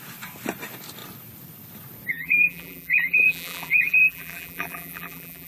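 Northern bobwhite quail whistling three two-note calls in quick succession, each a rising slurred note then a held high one. A single sharp knock sounds just before them.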